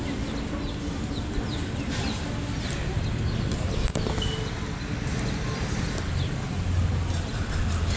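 A futsal ball kicked once, a single sharp knock about three and a half seconds in, over faint steady outdoor background noise with a few weaker taps.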